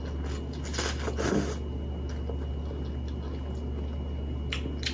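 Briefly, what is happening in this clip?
Mouth sounds of eating hot instant ramen noodles: two short slurps.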